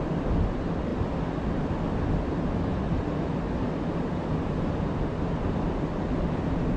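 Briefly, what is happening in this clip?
Steady rushing of creek water over a shallow riffle, mixed with wind rumbling on the microphone.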